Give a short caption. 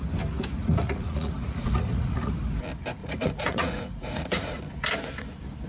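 Hands fitting a silicone intake J-tube and its stainless steel T-bolt clamp onto a turbo inlet: scattered sharp clicks and knocks of metal and plastic parts being handled.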